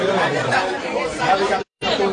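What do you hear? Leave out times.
Crowd chatter: many people talking over one another at once, broken by several brief dead silences where the footage is cut.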